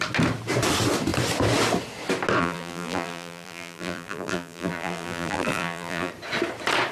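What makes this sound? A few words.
handling noise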